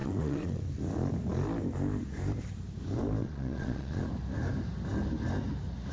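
ATV engine revving up and down in repeated short throttle bursts while the machine churns through deep mud and water, with water splashing around it.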